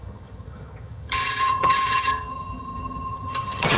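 An old desk telephone's bell ringing: a double ring starting just over a second in, its tone ringing on and fading, then another ring starting near the end.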